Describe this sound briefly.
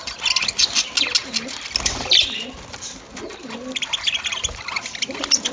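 A flock of budgerigars chirping and chattering as they feed at a seed dish, with short high calls coming thick and fast and sharp clicks mixed in.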